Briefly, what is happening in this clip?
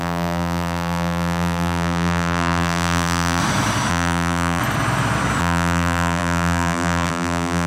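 Heavy diesel machinery running steadily: a Volvo wheel loader and a Claas tractor working at chopped-maize loading.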